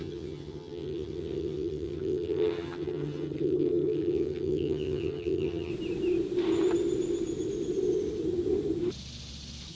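A low, wavering rumble that swells about three and a half seconds in and cuts off abruptly near the end, with a bird's short trill of quick descending notes about halfway through and faint high chirps just after.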